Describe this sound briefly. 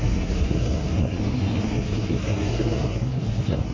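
Large RC buggy driving over desert sand: a steady rushing noise of motor, drivetrain and tyres, with a faint whine that rises and falls in pitch as it speeds up and slows.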